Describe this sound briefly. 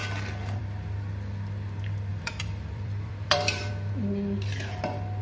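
Long metal ladle scraping and clinking against an aluminium wok as cooked fish is scooped out, in a string of separate knocks and scrapes. A steady low hum runs underneath.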